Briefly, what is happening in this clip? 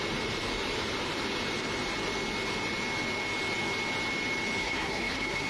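Steady hiss of aquarium aeration and filtration, air and water rushing at a constant level, with a thin, high steady whine running through it.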